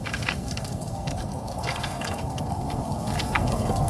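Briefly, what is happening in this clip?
Scattered light crackles and clicks from a pan of hot frying oil and the wood fire of a clay stove as the aluminium pan is lifted off the fire.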